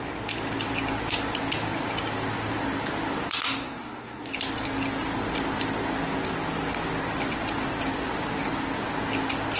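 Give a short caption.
Silicone bubbles of a Simple Dimple fidget toy being pressed with the thumbs, giving sharp pops at irregular intervals, about seven loud ones among many fainter clicks.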